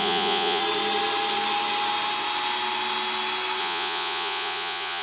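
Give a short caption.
Parkside PBSA 12 D4 12 V cordless drill, with a brushed motor, driving a long wood screw into a wooden beam.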